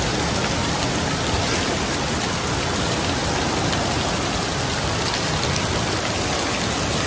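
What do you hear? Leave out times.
Steady rush of running water on a waterpark water slide and play structure.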